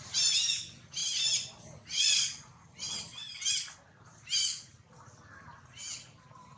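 Baby macaque crying: about six short, high-pitched calls in quick succession, each rising and falling in pitch, then a fainter one near the end.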